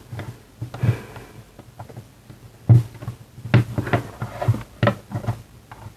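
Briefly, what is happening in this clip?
Plastic LEGO Technic parts being handled and pressed together by hand: irregular light clicks and taps.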